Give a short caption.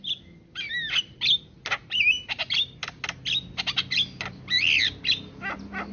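Javan myna (jalak kebo) singing.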